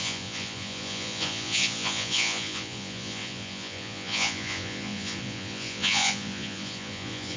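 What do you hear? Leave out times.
Broccoli being scooped out of hot water in a metal wok with a wire-mesh skimmer: water sloshing and dripping, with several sharp clinks of the skimmer against the pan. A steady low hum runs underneath.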